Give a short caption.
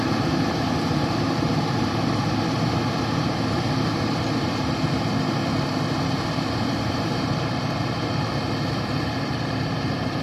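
An 8070 combine harvester working in a rice field, its engine and threshing machinery giving a steady drone with a constant hum, slowly growing fainter as it moves away.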